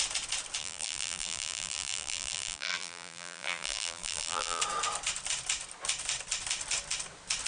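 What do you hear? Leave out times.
Typewriter keys clacking in quick runs of keystrokes.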